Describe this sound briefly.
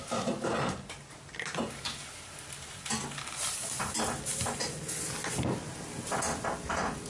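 A cat eating dry kibble from a plastic feeder bowl: irregular crunching and small clicks of kibble against the hard plastic, with a few louder knocks.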